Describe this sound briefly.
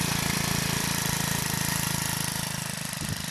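Troy-Bilt lawn edger's small gas engine running after a cold start.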